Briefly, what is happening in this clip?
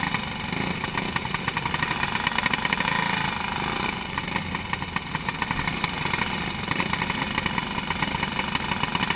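Racing go-kart engine running hard on a dirt oval, heard from a camera mounted on the kart.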